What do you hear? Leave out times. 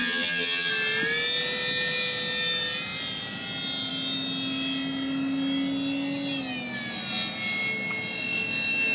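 Electric motor and propeller of a Parkzone P-47 radio-controlled model plane whining in flight, the pitch stepping up and down with throttle and distance.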